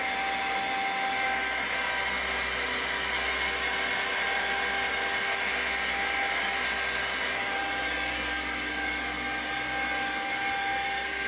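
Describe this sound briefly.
York YCIV chiller's screw compressor running, a steady loud mechanical noise with several high steady whining tones on top; the sound is held to be abnormal for this compressor.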